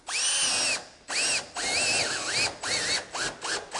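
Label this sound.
cordless drill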